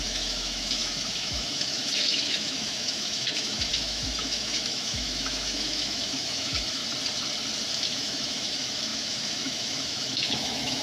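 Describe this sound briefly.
Kitchen faucet running steadily, the stream pouring over wet hair and splashing into the sink, with scattered small splashes.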